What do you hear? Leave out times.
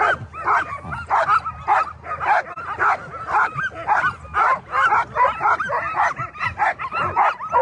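A team of Alaskan husky sled dogs barking over one another in rapid, overlapping calls without a pause: the clamour of a team held at a race start, eager to run.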